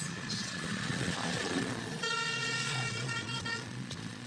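A vehicle horn honks once, held steady for about a second and a half a little over two seconds in, over a steady background of road noise.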